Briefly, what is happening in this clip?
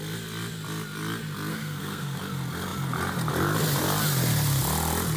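Small 125 cc quad ATV engines being ridden off-road, revving up and down so the engine pitch repeatedly rises and falls.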